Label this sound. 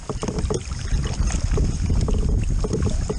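kayak paddle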